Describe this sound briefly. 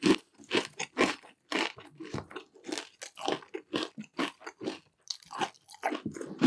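Close-miked eating sounds: a person chewing black-bean-sauce noodles and crunching crispy fried sweet and sour pork (tangsuyuk), a dense run of crackly bites and chews.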